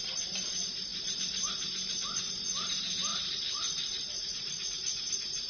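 Night insects, crickets among them, keep up a steady high-pitched trill. From about one and a half seconds in comes a run of five short rising calls, a little under half a second apart.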